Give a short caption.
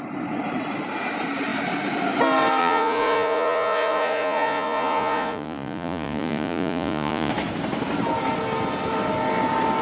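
Leslie air horn on a Kansas City Southern EMD SD70ACe locomotive sounding three blasts.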